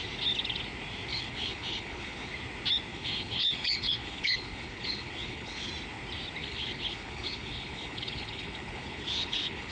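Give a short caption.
Natural chorus of many short chirping animal calls, mostly birds, with a few rapid trills, over a steady high hum.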